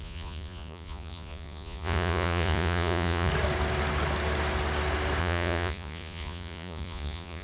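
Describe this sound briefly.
Cooling water from boats' marine air-conditioning discharge outlets pouring from the hull and splashing into the water below, in a run of short clips.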